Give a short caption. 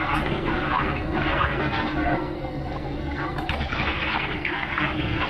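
A metal ladle stirring and scraping hot sugar syrup around a steel wok, the liquid sloshing and bubbling as the sugar dissolves.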